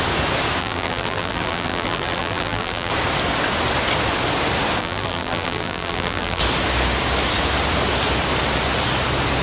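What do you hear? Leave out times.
Steady outdoor background hiss with faint, scattered scratching of a puppy pawing and digging in dry garden soil.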